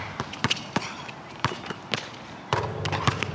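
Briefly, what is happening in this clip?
A basketball bouncing on an outdoor hard court: sharp, irregularly spaced bounces after a dunk.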